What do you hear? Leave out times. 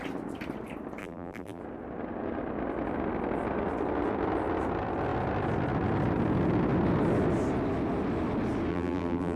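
Falcon 9 rocket's first-stage engines during ascent.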